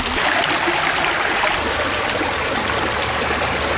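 Shallow stream running over rocks: a steady rush of flowing water that grows brighter about half a second in.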